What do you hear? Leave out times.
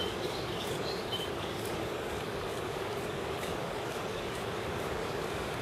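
Small birds chirping in short high calls, scattered over a faint steady outdoor hiss.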